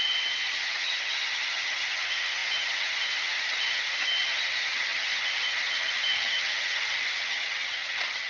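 Steady hiss of a slender waterfall and rain, with a few faint, brief, high tinkling notes now and then. It fades out near the end.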